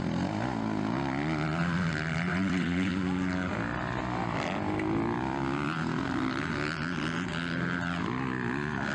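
Motocross bikes' engines revving hard as the bikes race past, the pitch rising and falling again and again with the throttle.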